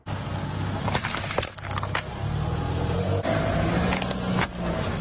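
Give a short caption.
Car engine running as the tyre rolls onto a plastic-wrapped package and crushes it, with sharp cracks and crunching from the packaging.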